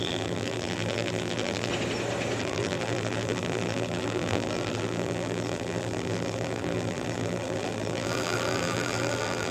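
A stationary electric commuter train's onboard equipment humming steadily. A higher steady whine joins about seven and a half seconds in.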